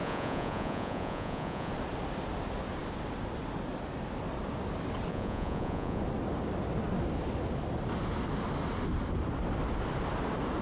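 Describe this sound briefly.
Small surf breaking and washing up a sandy beach: a steady rush of water that swells louder now and then as waves come in.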